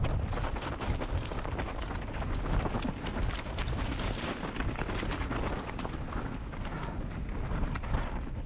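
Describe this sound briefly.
Mountain bike descending fast over rough ground, with wind buffeting the microphone and a continuous dense clatter of tyres, stones and bike rattle.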